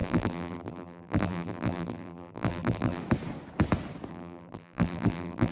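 Skull Crusher fireworks cake firing shot after shot: loud, sharp bangs of launches and breaks in quick, irregular succession, about three a second, with a brief lull midway.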